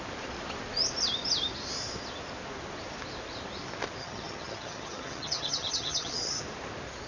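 A small songbird singing two short phrases of rapid, high chirping notes, about a second in and again near the six-second mark, over a steady outdoor hiss.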